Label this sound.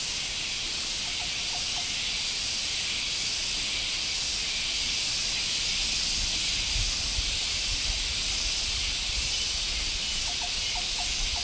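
insects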